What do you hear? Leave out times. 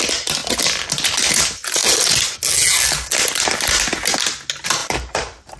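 Plastic wrapping crinkling and tearing in quick, irregular rustles as it is peeled off a Mini Brands capsule ball.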